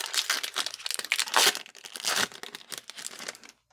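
Foil wrapper of a Topps baseball card pack crinkling and tearing as it is opened by hand: a dense, irregular crackle that stops shortly before the end.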